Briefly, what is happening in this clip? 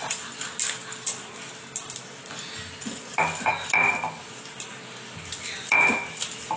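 A wooden rolling pin working dough on a stone chakla (rolling board) that rocks and clacks against the counter.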